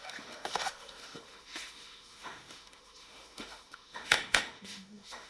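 Metal spoon stirring cooked pork laab in a metal pot, scraping and clinking against the pot, with two sharp clinks about four seconds in.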